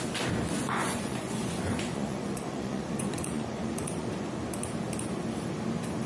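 Steady low hum and hiss, with a single sharp knock about half a second in and a few faint, light clicks later on.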